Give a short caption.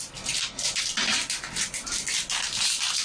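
Dried bay leaves crushed and crumbled by hand, giving irregular dry crackles and crinkles.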